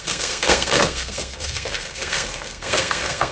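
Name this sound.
plastic bag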